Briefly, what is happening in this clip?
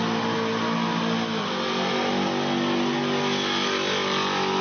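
Pickup truck doing a burnout: the engine is revved up sharply and held at high revs while the rear tyres spin and smoke.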